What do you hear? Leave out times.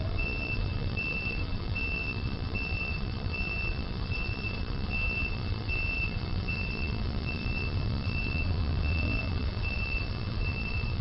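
Box truck's reversing alarm beeping at an even pace, one high tone repeated over and over, as the truck backs up, with the low rumble of its engine underneath.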